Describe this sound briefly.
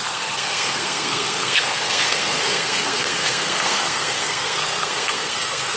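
Steady outdoor forest ambience: an even hiss with a thin, steady high-pitched insect drone, and a few faint scattered clicks.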